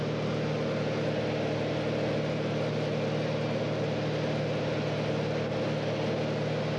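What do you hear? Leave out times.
A small plane's engine running steadily, heard from inside the cabin as a loud even drone with a constant pitch.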